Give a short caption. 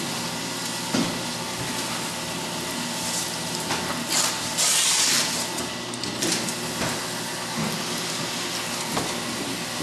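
Fellowes strip-cut paper shredder running with a steady motor hum.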